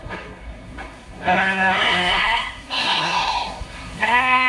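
Sheep bleating: three loud bleats in quick succession, starting about one and a half seconds in.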